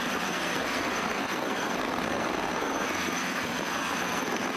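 Steady, loud cabin noise of the Piper Seneca's twin piston engines, propellers and airflow in cruise flight, with a faint, even, high-pitched whine over it.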